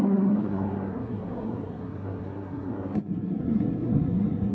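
Engine noise on an airport apron: a steady hum with a held low tone, then, after an abrupt cut about three seconds in, a rougher rumble.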